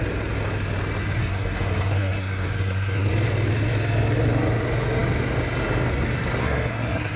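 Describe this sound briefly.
Motorcycle engine running steadily under way, heard close up from on the bike, with constant rough noise from riding over a stony dirt trail.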